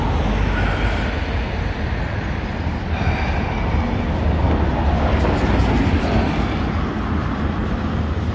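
Road traffic, cars and buses passing, heard as a steady low rumble.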